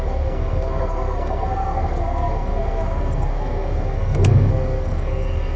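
Steady hum of a motor vehicle engine over a low rumble, with louder thumps about four seconds in and near the end.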